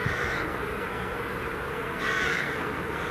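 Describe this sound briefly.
Crows cawing: about six short scattered caws over a steady background hum.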